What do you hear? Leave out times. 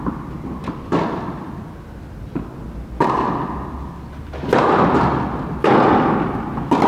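Tennis rally on an indoor court.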